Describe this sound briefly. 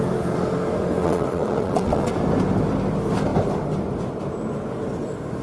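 Kintetsu electric train running along the track and moving away: motor hum and wheel rumble on the rails.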